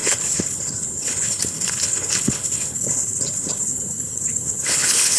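Steady high-pitched insect chorus, with faint scattered crackles of dry leaves as a hand picks through a heap of leaf litter. A louder rustle comes near the end.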